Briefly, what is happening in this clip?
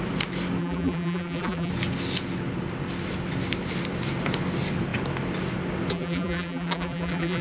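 A knife slicing partly frozen chicken breast into cubes on a plastic cutting board: an irregular run of light taps and scrapes as the blade goes through the firm meat and meets the board. A steady low hum runs underneath.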